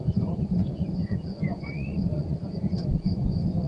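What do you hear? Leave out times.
Countryside ambience: crickets chirring steadily in a high, even pulse, a few short bird chirps scattered through, and a loud low rumbling noise underneath.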